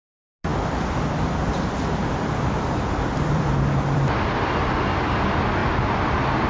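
A brief dead-silent gap, then steady outdoor background noise with a low hum underneath.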